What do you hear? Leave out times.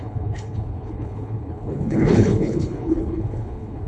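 Small tools and hardware handled on a workbench.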